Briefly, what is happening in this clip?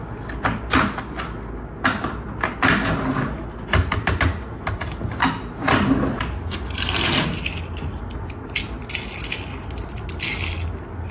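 Small die-cast toy cars and a plastic toy car-carrier truck being handled on a wooden table.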